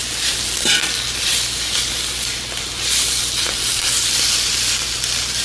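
Cubed beaver loin, green pepper and onion sizzling on a hot flat-top griddle while being stirred with a metal fork, with a few sharp clicks of the fork against the griddle, the loudest a little under a second in.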